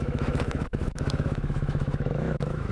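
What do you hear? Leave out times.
KTM enduro trail bike engine running close up, its note rising and falling as the throttle is opened and shut over rough ground, with a few brief knocks and dropouts.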